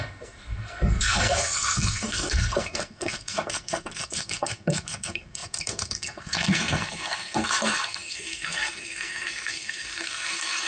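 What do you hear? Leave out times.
Water running from a kitchen tap into a sink as green onions are washed by hand in a glass bowl, with water splashing over the stalks.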